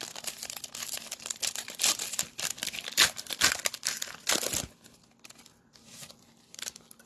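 Foil wrapper of a Panini Mosaic basketball card pack being torn open and crinkled: dense crackling for about five seconds, then a few quieter, scattered rustles.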